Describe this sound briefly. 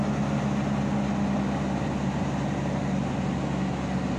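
Heavy diesel machinery running steadily.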